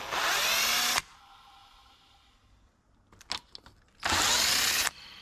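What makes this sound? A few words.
power drill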